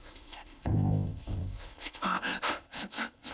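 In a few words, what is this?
padlock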